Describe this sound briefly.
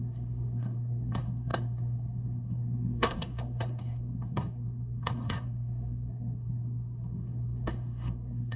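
Metal tongs clinking and scraping against a glass baking dish while beef short ribs are turned over.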